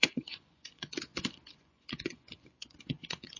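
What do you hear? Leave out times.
Typing on a computer keyboard.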